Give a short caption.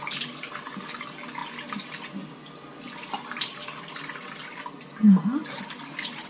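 Water running from a bathtub tap while hands scoop and splash it onto a face, rinsing off foaming face wash, with irregular splashes throughout.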